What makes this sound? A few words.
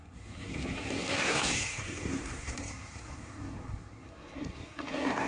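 mountain bike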